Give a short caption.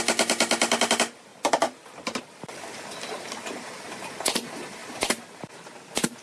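Pneumatic brad nailer driving brads into a wooden ring frame: more than a dozen sharp shots, singly and in quick pairs and threes.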